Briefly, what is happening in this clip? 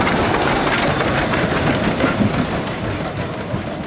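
Prussian T3 0-6-0 steam tank locomotive rolling past at close range, wheels clanking over the rails.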